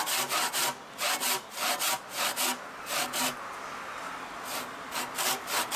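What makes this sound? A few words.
hand saw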